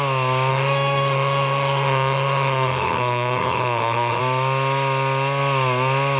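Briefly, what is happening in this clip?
Small Stihl 009 two-stroke chainsaw at full throttle, cutting through a thick acacia log in one long cut.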